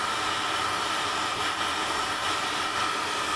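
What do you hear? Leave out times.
Small metal parts knocking and clinking as gears are set into an aluminium motorcycle-engine crankcase half.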